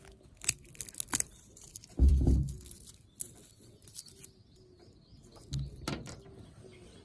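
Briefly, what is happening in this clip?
Peanut shells being cracked open by hand, a series of sharp cracks and crackles in short clusters.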